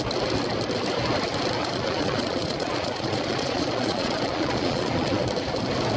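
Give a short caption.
Riding noise picked up by a camera mounted on a moving road bike: a steady rush of wind and tyres on tarmac, with a fast, continuous rattling buzz from the camera and bike vibrating over the road.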